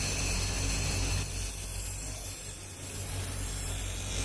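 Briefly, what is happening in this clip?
Shaft-driven electric grinding wheel running with a steady motor hum while a wootz-pattern steel knife blade is ground against it, giving a harsh, hissing grind that dips briefly a couple of times.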